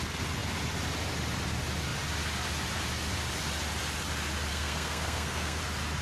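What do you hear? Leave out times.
Steady road noise of a car driving on a highway.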